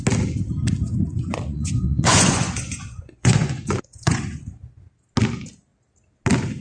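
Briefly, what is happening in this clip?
Basketball bouncing on a concrete court.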